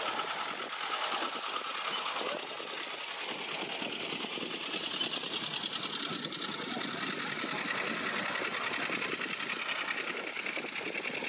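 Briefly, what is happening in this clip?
De Havilland Venom single-jet fighter flying past in a display.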